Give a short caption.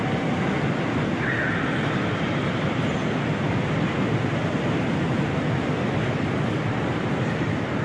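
Steady, loud din of an indoor bumper car rink: the electric bumper cars running on the rink floor amid the general hubbub of the amusement hall.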